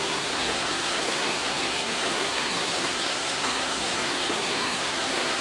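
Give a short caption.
Steady rush of falling water from a waterfall, an even hiss with no breaks.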